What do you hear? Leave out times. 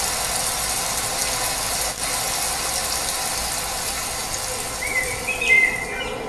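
Nature-sound test track played through the LG SC9 soundbar.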